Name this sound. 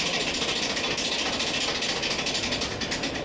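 machinery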